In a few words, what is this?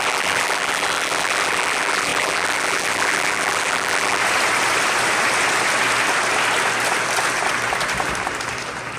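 applause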